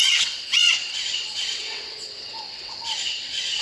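Maritacas, small Brazilian parrots, giving two loud calls in quick succession at the start, followed by softer scattered chirps.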